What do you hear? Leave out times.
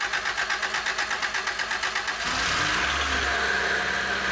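Honda CRX's D-series four-cylinder engine cold-started.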